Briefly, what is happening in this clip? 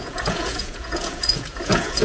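Pulley and cable of a hand-hauled boat ferry clicking and creaking irregularly as the line is pulled to draw the boat over.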